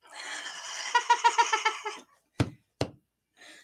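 Laughter: a run of high-pitched, pulsing laughs lasting about two seconds. It is followed past the middle by two sharp knocks about half a second apart.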